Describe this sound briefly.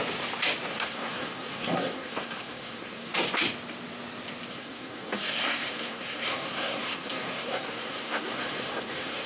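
Crickets chirping in a regular, steady pulse, with scattered soft knocks and clunks over it.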